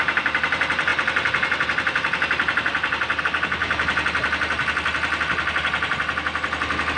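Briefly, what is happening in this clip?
Single-drum road roller's diesel engine running steadily.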